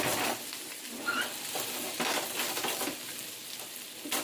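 A plastic spoon stirring and scraping shrimp and diced vegetables in a nonstick frying pan, with a few sharp clacks of spoon against pan, the first right at the start and others a little after two seconds, at three seconds and near the end.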